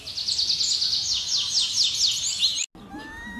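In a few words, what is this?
bird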